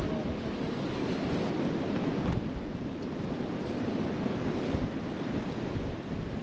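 Sandstorm wind buffeting the microphone in uneven gusts, over the wash of surf.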